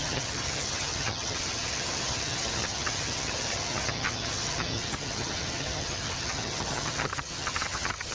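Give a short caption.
Loud, steady roar of muddy floodwater in spate, pouring through open dam spillway gates and crashing down a waterfall. It is a dense rushing noise with no pitch, and its loudness shifts a few times.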